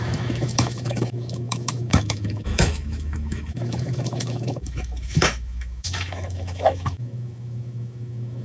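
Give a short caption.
Scattered sharp taps and clicks of a small brush being handled against a jar and the shoe, with soft scraping and scrubbing between them; the background hum changes abruptly several times where the clips are cut together.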